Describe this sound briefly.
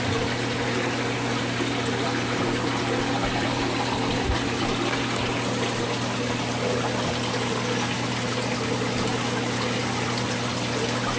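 Saltwater aquarium's circulation running: a steady wash of trickling, pouring water over a low pump hum.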